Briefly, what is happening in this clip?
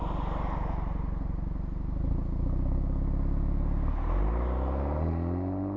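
Exhaust of a 2013 BMW F30 328i with the M Performance exhaust, heard at the tailpipes: its turbocharged four-cylinder runs with a low steady rumble.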